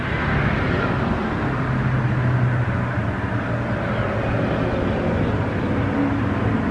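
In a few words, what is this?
ambient noise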